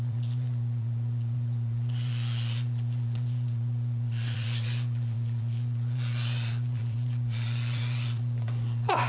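Rotary cutter slicing through folded cotton fabric along a ruler: four soft strokes about a second and a half apart, over a steady low hum.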